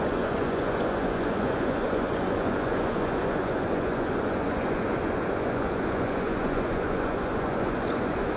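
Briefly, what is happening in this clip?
Shallow stream running over a stony bed, with a small cascade spilling in from the bank: a steady, even rush of water.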